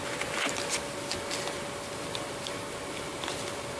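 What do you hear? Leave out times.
A scatter of light clicks and taps from clear plastic coin sleeves being handled.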